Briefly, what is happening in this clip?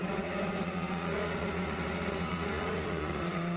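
DJI Phantom quadcopter's motors and propellers buzzing steadily, their pitches drifting up and down together several times as the motor speeds change.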